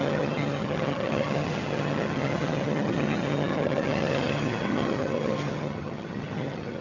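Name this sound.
freight train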